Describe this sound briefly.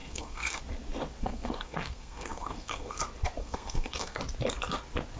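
Eating Portuguese egg tarts (pastéis de nata): the flaky pastry crunches and crackles under bites, with steady chewing.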